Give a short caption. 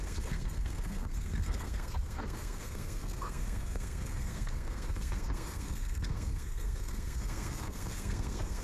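Radon Swoop 200 full-suspension mountain bike ridden fast down a dirt trail: a steady rush of wind buffeting the action camera's microphone over the rumble of knobby tyres on dirt, with a few sharp clicks and rattles from the bike.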